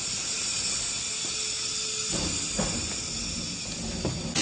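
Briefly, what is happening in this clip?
High-pressure water spray from a bottle washer's plunger pump, tested at about 100 bar.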